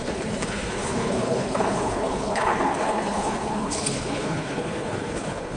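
Echoing room tone of a large gallery hall: a steady murmur with faint distant voices, broken by a few sharp clicks or taps, the loudest nearly two and a half seconds in.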